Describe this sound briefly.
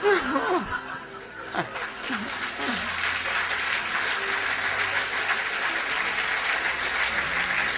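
Lecture audience laughing.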